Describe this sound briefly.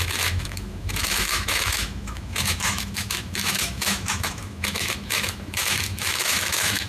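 Quick flurries of clicking and clacking from plastic speed cubes being turned by hand: first a Cosmic Wuque M 4x4.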